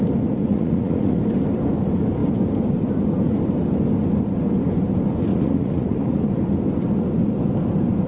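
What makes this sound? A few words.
airliner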